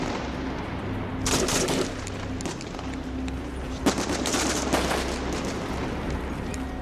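Battle gunfire: a dense, continuous crackle of rifle and machine-gun shots, with heavier volleys about one and four seconds in, over a steady low hum.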